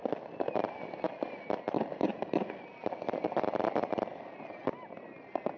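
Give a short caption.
Fireworks and firecrackers going off without a break: a dense, rapid run of bangs, pops and crackles.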